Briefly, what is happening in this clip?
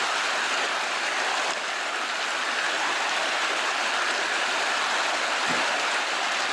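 Creek water flowing steadily, an unbroken rush of water.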